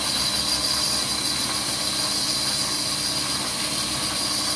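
Mini lathe running steadily, its motor humming while a grooving tool cuts a Delrin (acetal) bushing down, with an even cutting hiss over the hum.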